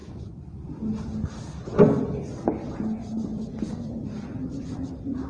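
Marker writing on a whiteboard: short scratchy strokes, repeated as letters are formed, with one sharp knock about two seconds in.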